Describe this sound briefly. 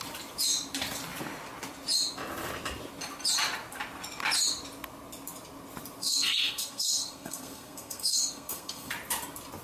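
Blue masked lovebird bathing in a perch-stand water bowl.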